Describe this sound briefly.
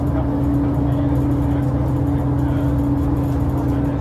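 Scania L94UA articulated bus's diesel engine heard from inside the cabin, a steady drone holding one even note with road and body noise underneath.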